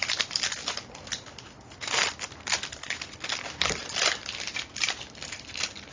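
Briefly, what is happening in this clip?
Rummaging in a fabric duffel bag and handling a toy gadget with straps.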